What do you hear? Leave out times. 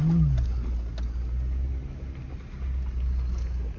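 Jeep engine running at low speed, heard from inside the cabin as it crawls over a rough, rocky dirt road, with a few knocks and rattles from the bumps.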